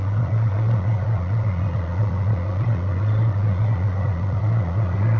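Akari ceiling bathroom exhaust fan running steadily: a constant low motor hum under a soft rush of moving air.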